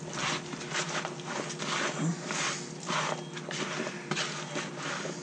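A spatula stirring and folding thick, mayonnaise-coated turkey salad in a bowl: repeated irregular wet squishing and scraping strokes, about one or two a second, over a faint steady hum.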